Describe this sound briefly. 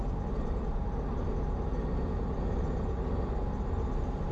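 City bus heard from inside while riding: steady engine and road rumble.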